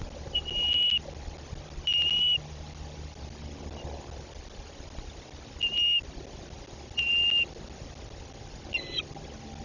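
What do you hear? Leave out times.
Bald eagle nestlings peeping.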